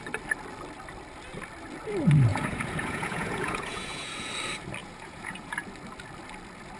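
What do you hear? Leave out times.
Scuba breathing heard underwater.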